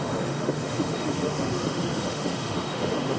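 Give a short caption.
Model railway train running along a layout's track: a steady rolling noise of its wheels on the rails.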